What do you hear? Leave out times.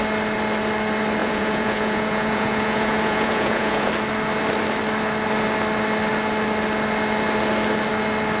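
FPV model plane's motor and propeller running at steady throttle, heard from the onboard camera as a constant whine with several steady overtones over a rushing hiss.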